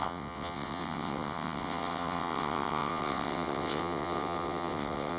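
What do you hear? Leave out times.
JCB telehandler's diesel engine running as the machine drives across the field, over the crackling of a large brush bonfire.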